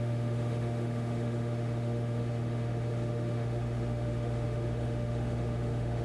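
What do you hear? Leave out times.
Extra 300 aerobatic plane's six-cylinder Lycoming engine and propeller running steadily in flight at an even pitch.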